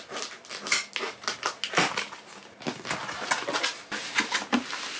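Cardboard box and packaging being opened by hand: a run of irregular crackles, rustles and sharp clicks.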